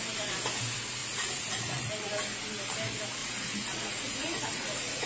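Diced beef sizzling steadily on a teppanyaki steel griddle, with a spatula scraping and turning it on the hot plate.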